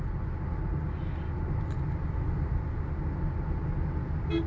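Steady road and tyre noise with engine hum, heard from inside the cabin of a Maruti Suzuki Ertiga CNG cruising on a highway.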